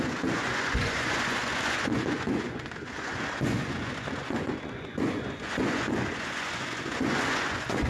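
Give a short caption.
New Year fireworks going off without a break.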